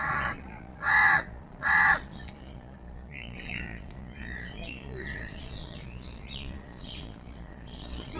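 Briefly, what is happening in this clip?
House crows cawing.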